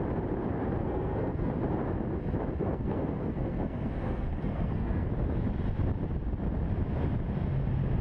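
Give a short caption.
Sport motorcycle engine accelerating hard through the gears.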